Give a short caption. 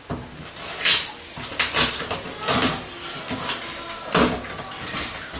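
Scissors cutting through packing tape along the seam of a cardboard box: a series of irregular snips and scrapes.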